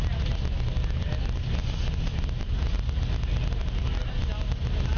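Steady, loud rushing of a large waterfall heard close up from a boat, heavy in the low rumble.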